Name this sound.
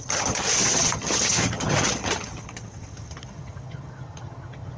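plastic bag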